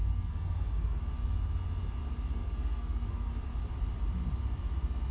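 A steady low rumble with a faint, steady higher hum above it.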